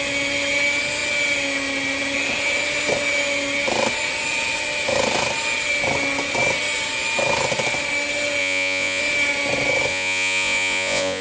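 Electric hand mixer beating butter and eggs in a stainless steel bowl. Its motor runs with a steady whine, and the beaters clack against the bowl several times. Near the end it is switched off and the whine falls as it spins down.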